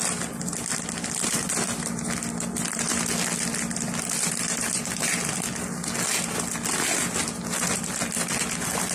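Plastic courier mailer pouch crinkling and rustling in irregular bursts as hands pull it open and draw a fabric bag out of it.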